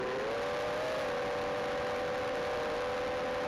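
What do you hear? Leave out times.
Quadcopter's electric motors and propellers whining loudly, heard through the onboard camera, the pitch dipping and climbing with throttle.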